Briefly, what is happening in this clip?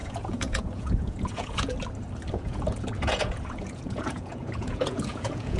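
Lake water lapping and sloshing around a person wading waist-deep beside a stand-up jet ski and its floating stand, with irregular small splashes and some wind.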